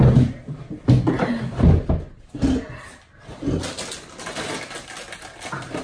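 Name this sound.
human voice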